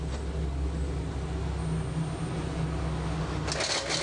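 Steady low rumble of road traffic, then about three and a half seconds in an Epson L3210 inkjet printer's paper-feed mechanism sets up a rapid, harsh crackling rattle as it starts a copy. This is the abnormal 'tretek' noise of a mechanical (hardware) fault, with the printer unable to pull the paper in.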